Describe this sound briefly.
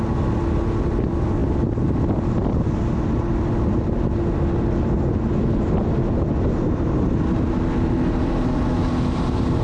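Sea-Doo personal watercraft under way, its engine giving a steady hum that shifts pitch slightly now and then, with wind buffeting the microphone.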